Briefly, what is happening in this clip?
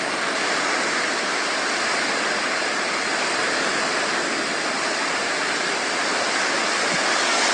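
Small Mediterranean waves breaking and washing in the shallows: a steady rushing of surf.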